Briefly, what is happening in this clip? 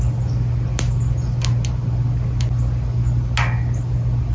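Bare steel filler rod, held in a jumper cable clamp on a car battery, tapped and scratched on steel angle iron to strike an arc: scattered sharp clicks and crackles in small clusters, over a steady low hum. No arc catches; the battery hookup won't sustain a weld.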